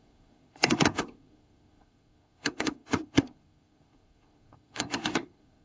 Sound effects > Objects / House appliances
A foley recording of a vintage typewriter close to the microphone. Various typewriter sounds including typing, dings and roller mechanism.
Una grabación de foley de una máquina de escribir vintage a distancia cercana del micrófono. Sonidos de escritura, campana y mecanismo de rollo.